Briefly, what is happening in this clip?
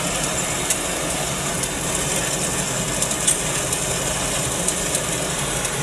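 Combine harvester running steadily while working through a standing crop, heard from the operator's cab: a continuous engine drone with the clatter of the cutting and threshing machinery.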